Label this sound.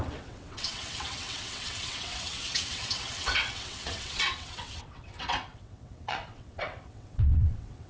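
water tap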